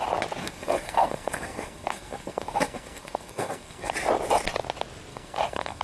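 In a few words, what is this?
footsteps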